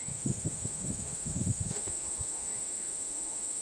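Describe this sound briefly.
Steady, high-pitched insect chorus, one unbroken shrill drone.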